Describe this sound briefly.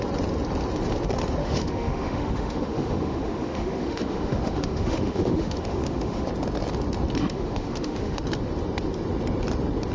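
Hurricane-force wind and driving rain: a steady, heavy rumble of wind with many sharp raindrop ticks scattered through it, heard through the rain-spattered glass of a vehicle.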